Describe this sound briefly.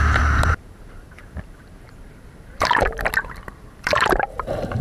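A dive boat's engine drones steadily.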